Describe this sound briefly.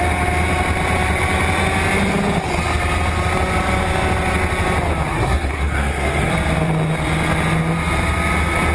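Suzuki RG500's two-stroke square-four engine running hard, its pitch climbing through the gears with a break at each change, over wind rushing past the bike.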